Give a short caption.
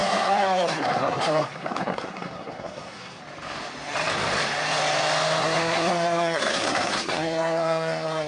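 Rally cars driven hard on a tarmac stage, one after another, among them a Volkswagen Polo GTI R5 and a Peugeot 206. The engines rev high, the pitch climbing through each gear and dropping at every shift and lift.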